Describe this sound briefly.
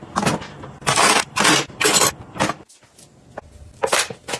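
Irregular clicks, clacks and knocks of hard plastic household gadgets and utensils being handled and set down.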